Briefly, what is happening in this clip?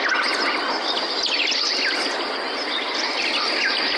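Steady hiss of running water, with many birds chirping and calling over it in quick, irregular short notes.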